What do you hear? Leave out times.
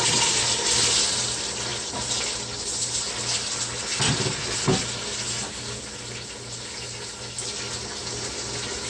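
Onion, ginger-garlic and ground-spice masala frying in a steel pot.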